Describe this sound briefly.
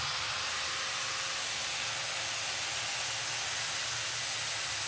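Hitachi G10SS2 angle grinder running at full speed with no disc fitted: a loud rush of air with a steady whine.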